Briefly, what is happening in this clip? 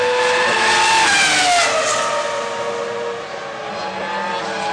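Ferrari Formula 1 car running hard on the circuit, its engine note loud and high.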